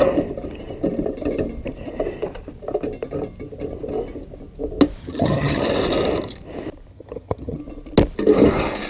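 Stanley hand rivet gun setting pop rivets: mechanical clicking and rattling as the handles are worked, with two sharp snaps, about four and a half and seven and a half seconds in, as the rivet mandrels break off.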